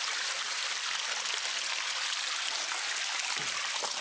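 Small stream running and splashing over rock ledges, a steady rush of water.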